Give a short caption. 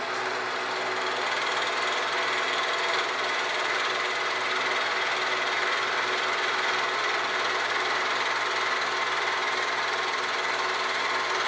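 A power tool with a fast hammering action running steadily against a cast-iron lathe casting, knocking off the old paint.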